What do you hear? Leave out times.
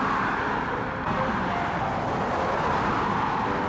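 Road traffic noise: cars driving past close by on a busy multi-lane street, the noise swelling and fading as each car goes by.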